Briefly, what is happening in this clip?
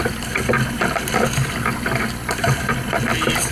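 Sprint kayak being paddled hard: the paddle blades splash into the water on alternating sides.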